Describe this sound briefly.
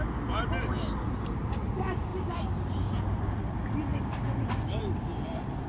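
Steady street traffic noise.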